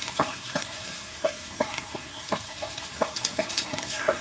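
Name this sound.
grill tongs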